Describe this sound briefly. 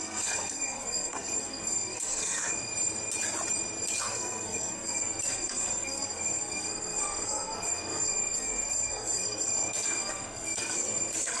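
A metal spoon scraping and clinking against a metal kadai while masala macaroni is stirred.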